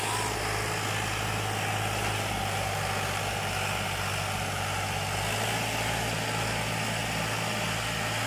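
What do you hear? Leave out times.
Diesel tractor engines, one a Sonalika, running steadily under load while two tractors chained together haul a loaded trolley out of mud.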